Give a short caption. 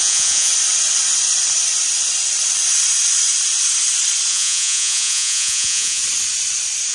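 NSWGR 35 class steam locomotive 3526 hissing loudly as steam escapes.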